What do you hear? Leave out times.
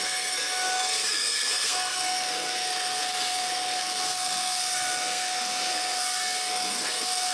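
Battery-powered WORX leaf blower running, a steady rush of air with a fan whine.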